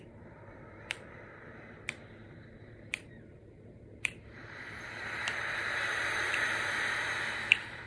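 A person breathing in slowly and evenly for about four seconds, then breathing out in a louder, steady rush of air for about four more, a controlled four-count inhale and four-count exhale of a breathing warm-up for horn playing. Sharp finger snaps tick along at about one a second during the inhale, keeping the count.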